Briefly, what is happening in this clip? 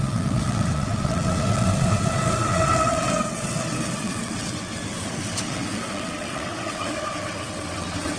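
A four-unit lashup of diesel-electric freight locomotives (GE ES44AC leading.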